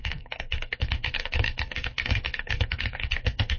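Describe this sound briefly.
Continuous fast typing on an XVX M68 mechanical keyboard with a walnut wood case, Medium Purple switches and MOA dye-sub PBT keycaps: a dense, unbroken run of keystrokes.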